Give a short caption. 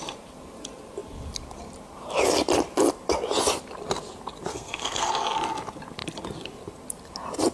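Close-miked eating sounds.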